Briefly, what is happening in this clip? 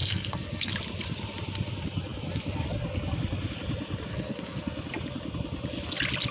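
Shallow water trickling and sloshing as hands work in it around a bamboo fish trap.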